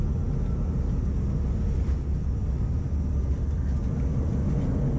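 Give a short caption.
Jet airliner cabin noise on the ground just after landing: a steady loud rumble of engines and rolling wheels.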